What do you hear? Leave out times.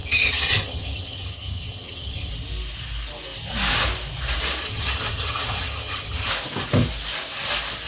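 Kitchen handling sounds: a metal utensil clinking and tapping against dishes and a bowl.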